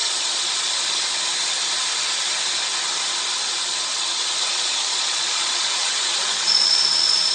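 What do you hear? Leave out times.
CNC vertical machining center milling aluminium: the spindle runs an end mill steadily through the block with a high-pitched hiss and whine of cutting.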